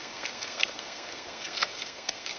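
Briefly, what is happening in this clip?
Metal spoon stirring a thick flour-and-water batter in a plastic bowl: irregular light clicks and scrapes of the spoon against the bowl over a steady hiss.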